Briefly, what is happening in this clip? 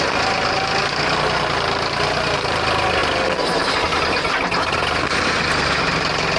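Farmtrac 60 tractor's three-cylinder diesel engine running steadily under heavy load while pulling a four-disc plough through the ground.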